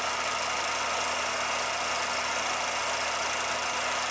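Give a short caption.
Steady mechanical hum and hiss with a few constant tones, unchanging throughout, like a machine running at an even speed. None of the potter's work is heard: the film itself has no sound.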